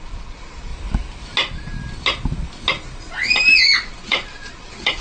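Kitchen knife slicing a cucumber on a wooden cutting board: a sharp tap of the blade on the board every half second to second and a half, six or so in all. A brief high chirp rises and falls about three seconds in.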